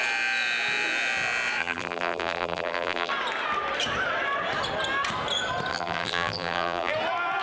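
Gymnasium scoreboard horn sounding one steady tone and cutting off about one and a half seconds in: the end-of-quarter horn as the clock hits zero. Then crowd chatter fills the gym, with a basketball bouncing on the hardwood.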